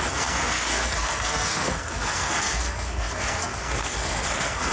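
Crinkling and rustling of a silver foil sheet being unfolded and spread out, in irregular bursts, over a steady low rumble.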